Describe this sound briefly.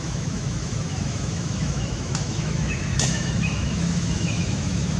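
Forest ambience: a steady high-pitched insect drone over a low rumble.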